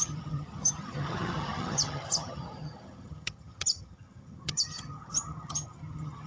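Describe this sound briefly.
Brown-throated sunbird giving short, sharp, high chirps in quick irregular runs, over a low background rumble.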